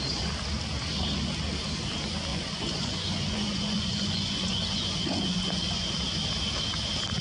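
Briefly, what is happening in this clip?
Steady rush of flowing floodwater.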